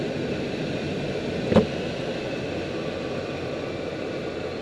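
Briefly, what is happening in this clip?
Steady rush of airflow over an HpH 304S Shark glider's canopy, heard inside the cockpit.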